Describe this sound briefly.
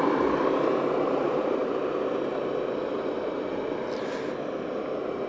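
Heavy diesel engine of a KAMAZ 54901 tractor truck idling steadily.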